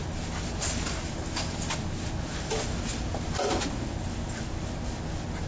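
Classroom room tone: a steady low hum with scattered faint clicks and knocks, and one brief louder sound about three seconds in.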